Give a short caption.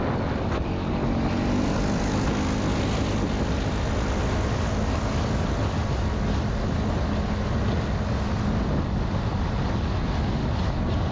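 ATV engines running hard off-road, with a steady low rumble and the pitch rising and falling several times as the throttle is worked.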